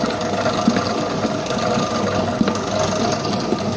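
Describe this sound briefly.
Bakery stand mixer running steadily, its beater churning butter cream icing in a steel bowl. The motor and gears give a constant whine, with a few brief clicks.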